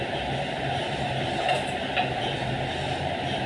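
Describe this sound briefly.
A steady machine-like hum and hiss, with a few light clicks and taps scattered through it.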